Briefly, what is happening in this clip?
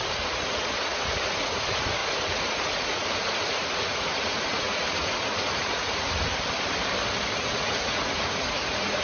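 Small waterfall of a stream pouring over rocks into a pool: a steady, even rush of falling and splashing water.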